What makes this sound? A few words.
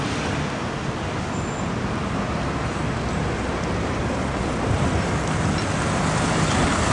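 traffic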